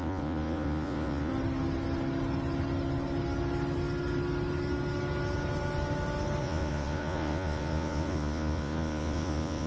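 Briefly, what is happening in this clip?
Sports car engine heard from inside the cabin, accelerating hard from low speed to nearly 300 km/h. Its pitch climbs through each gear and drops at every upshift, about six shifts, coming further apart in the higher gears.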